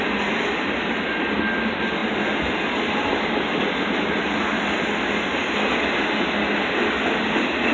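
Double-stack intermodal freight cars rolling past close by: a steady, loud noise of steel wheels on rail and rattling cars.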